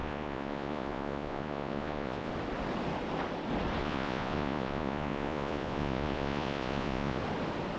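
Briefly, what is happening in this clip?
Steady rush of whitewater rapids, with wind rumbling on the microphone.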